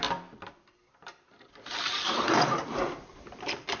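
Metal-on-metal handling of the aluminium Woodpeckers parallel-guide heads against an aluminium Festool guide rail. A sharp clank near the start, then, about two seconds in, a scraping slide as a head is fitted to the rail, ending in a click, followed by a few lighter clicks.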